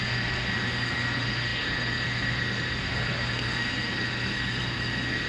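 Steady hiss with a low hum and several high, unchanging whining tones, and a single faint click about three seconds in.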